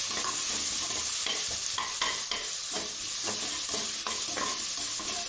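Chopped onions sizzling in hot oil in an aluminium pressure cooker, stirred with a perforated steel ladle that scrapes and taps against the pan many times over.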